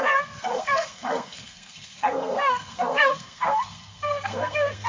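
Rabbit-hunting beagles barking and yelping, a quick string of about a dozen short, high barks with brief gaps between them.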